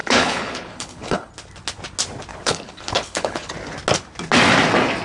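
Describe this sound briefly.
Hatchet splitting kindling from a wood block on an anvil.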